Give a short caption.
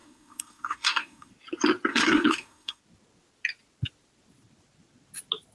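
A few short rustling noises and sharp clicks close to the microphone.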